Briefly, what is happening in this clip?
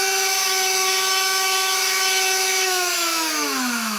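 DYS 1806 2300kv brushless motor spinning a Gemfan 6x4.5 propeller.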